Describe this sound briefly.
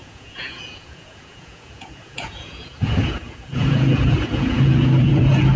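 A few sparse computer mouse clicks in near silence.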